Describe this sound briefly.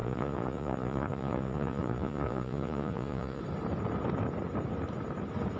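Steady engine and road noise of a moving motorcycle, with wind rushing over the microphone.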